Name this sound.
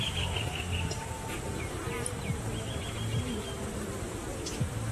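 animal call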